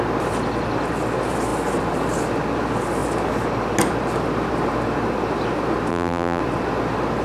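A thrown knife hitting the upright wooden board target: one sharp thunk about three and a half seconds in, over a steady rushing background noise.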